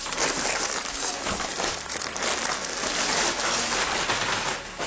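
Clothes and a bag rustling and crackling as they are rummaged through by hand, a dense, irregular rustle.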